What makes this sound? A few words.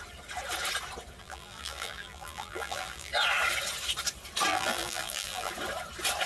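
water splashing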